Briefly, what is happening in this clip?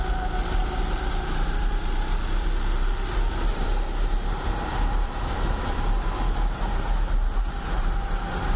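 Racing kart engine running hard on track, heard close up from the kart itself, its pitch rising and falling gently as it accelerates out of and slows for the corners.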